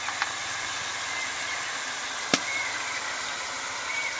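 Steady background hiss with a single sharp clink of a metal spoon about two and a half seconds in, as salt is spooned over cut bottle gourd in a metal wok.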